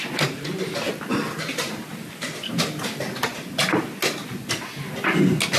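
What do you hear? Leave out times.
Sharp wooden clacks of a blitz chess game: pieces set down on the board and chess clock buttons struck in quick succession.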